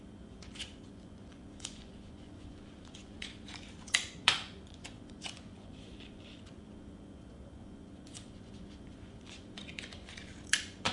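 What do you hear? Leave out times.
Cardstock being handled on a cutting mat: pieces sliding, bending and being pressed flat, heard as scattered short rustles and taps.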